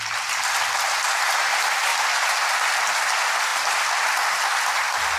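Concert hall audience applauding at the end of a piece: dense, even clapping that swells in within the first moment and then holds steady.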